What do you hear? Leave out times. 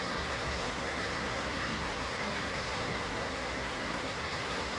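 Steady rushing roar of air and engine noise filling the cabin of an Airbus A321 airliner, unbroken and even throughout.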